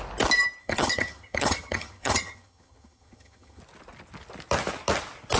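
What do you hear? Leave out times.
Pistol shots in two quick strings.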